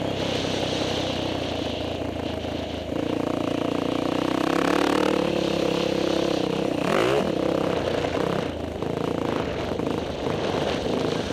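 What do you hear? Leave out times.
Dirt bike engine revving up and falling off again and again as the rider accelerates and shifts around the motocross track, heard from a helmet camera.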